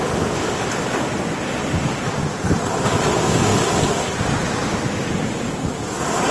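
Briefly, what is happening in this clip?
Sea surf breaking on a sandy beach.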